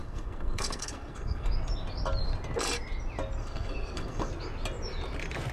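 Clicks and knocks of a car ECU and its metal holder being handled while the ECU's wiring connectors are plugged in. There are two sharper clicks, about one second and two and a half seconds in.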